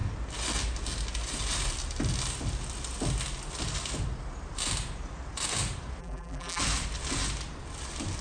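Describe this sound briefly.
Front wheel steered left and right at standstill.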